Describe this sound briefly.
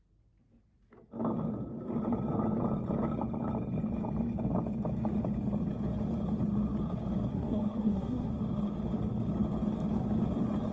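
Stone rotary hand quern (Roman-type hand mill) grinding grain.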